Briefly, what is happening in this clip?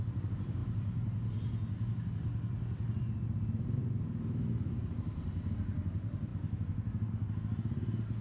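Busy street ambience: motorbike traffic running by, with a steady low hum underneath and people talking in the background.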